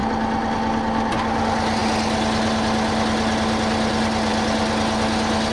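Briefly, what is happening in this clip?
MAZ-5551 truck's diesel engine running steadily while the truck sits bogged down in a rain-soaked field, its wheels slipping.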